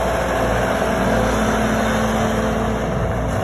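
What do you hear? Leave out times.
Caterpillar 262D skid-steer loader's diesel engine running steadily as the machine drives and turns.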